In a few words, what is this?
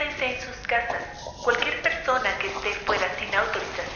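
man's voice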